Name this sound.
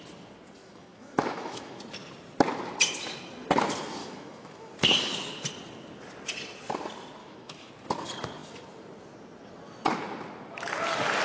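tennis ball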